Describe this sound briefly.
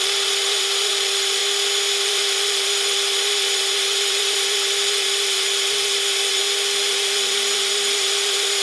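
Warco WM180 mini lathe running under power feed, taking a 1 mm deep turning cut in mild steel.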